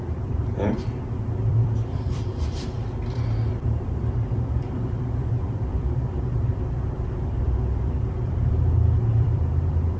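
Steady low rumble of room noise. Near the end comes one sharp click: the cue tip striking the cue ball on a draw shot.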